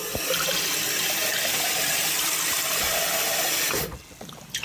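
Water running from a tap into a glass as a steady hiss. It is cut off abruptly about four seconds in, with a knock as it stops.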